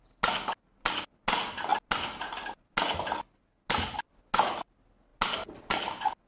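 Toy foam-dart submachine gun firing single shots: about a dozen sharp bursts, each a short hiss, spaced irregularly up to a second apart.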